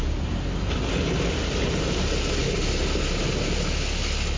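Sherp amphibious off-road vehicle's diesel engine droning steadily under a rushing, splashing noise of big low-pressure tyres churning through water and broken river ice. The rushing swells about a second in and eases near the end.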